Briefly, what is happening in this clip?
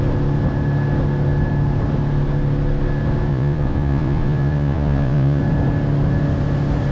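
Outboard motor of a small aluminium fishing boat running steadily under way, with a thin whine above the engine note.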